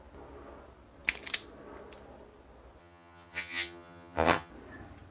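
Sharp clicks in pairs from wire cutters snipping thin automotive wires, then a heavier knock about four and a half seconds in as a hand tool is set down on the wooden workbench.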